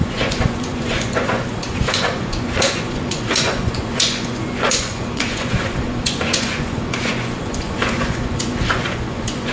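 Utensil stirring flaked crappie fillets into mashed potatoes in a bowl: irregular clinks and scrapes against the bowl, a little more than one a second, over a steady low hum.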